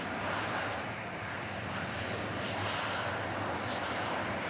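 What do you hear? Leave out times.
Four Avco Lycoming ALF502 turbofans of a BAe 146-100 spooling up to takeoff power.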